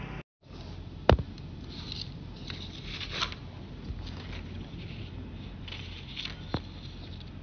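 Makeup packaging being handled by hand: light plastic rustling and scraping, with a sharp click about a second in and another near the end.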